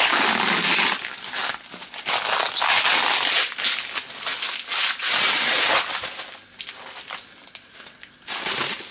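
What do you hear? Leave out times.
Clear plastic wrapping crinkling as it is pulled off a sheet of steel plate, in repeated stretches with short pauses between.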